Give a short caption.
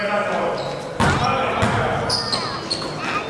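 A basketball game in an echoing gym: the ball bouncing on the court floor, sneakers squeaking, and players calling out to each other.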